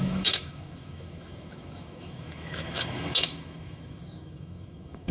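Small steel nuts and washers clinking as they are spun off the studs of a truck's rear axle shaft flange by hand. A few sharp metallic clicks come in two clusters, about half a second in and again around two and a half seconds in.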